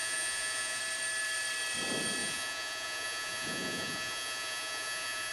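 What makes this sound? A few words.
electrical hum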